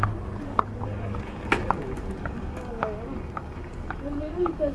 Mariembourg, Rue de lAdoption, Abandonned Employment house - le FOREM abandonné
Couvin, Belgium, July 2011